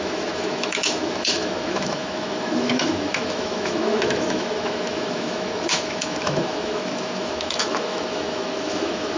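Scattered sharp clicks and light taps as a flexible steel 3D-printer build plate is lifted, flexed to pop printed plastic parts free, and the parts handled; the loudest click comes about five and a half seconds in. A faint steady hum runs underneath.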